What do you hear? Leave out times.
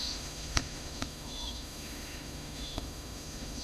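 Small birds chirping repeatedly, short high curved notes scattered all through.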